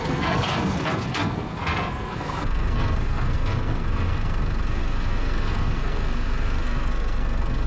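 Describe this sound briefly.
Motor vehicle engine running while a car is loaded up ramps onto a tilt-tray truck.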